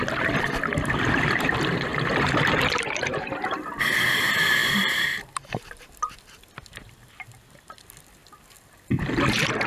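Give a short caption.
A scuba diver breathing through a regulator. Four long gurgling rushes of exhaled bubbles alternate with three shorter, hissing inhales through the demand valve, with quiet pauses between breaths.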